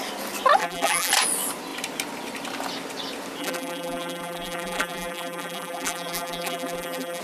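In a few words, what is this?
animal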